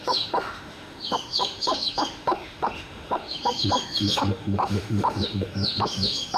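Newly hatched chicks peeping: quick, high, falling cheeps, several a second, with short clucks from the broody hen among them.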